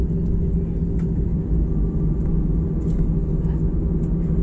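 Steady cabin noise inside an Airbus A320 on the runway just after landing: a constant low engine drone with two steady tones over a dense rumble, holding an even level.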